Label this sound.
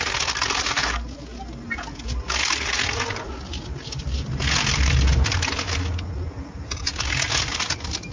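plastic bag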